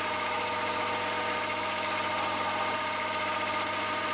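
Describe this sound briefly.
Chinese mini lathe starting up.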